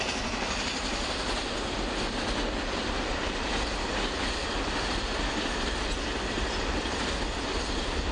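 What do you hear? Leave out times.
Container freight train running past, with a steady rumble and clatter of wagon wheels on the rails.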